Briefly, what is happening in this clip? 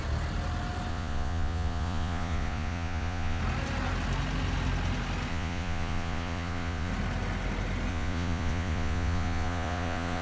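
Engine of a work vehicle running steadily, a continuous low rumble.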